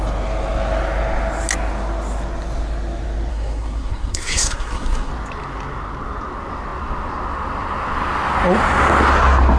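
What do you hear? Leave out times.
Road traffic on the bridge beside the walkway: a steady low rumble of cars.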